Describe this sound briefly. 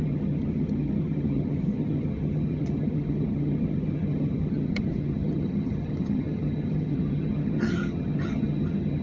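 Steady low mechanical drone heard inside an airliner cabin during deicing on the ramp, with a few faint clicks and ticks.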